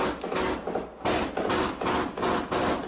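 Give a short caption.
Automatic gunfire at close range.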